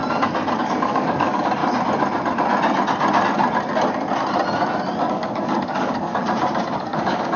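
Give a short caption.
A Trieste–Opicina tram car running along its steep hillside track, heard from inside the car: a steady rolling rumble and rattle with a constant hum.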